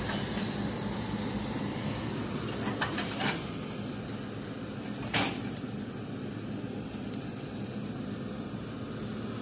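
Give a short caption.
Hitachi hydraulic excavator's diesel engine running steadily under digging load, with a few sharp knocks.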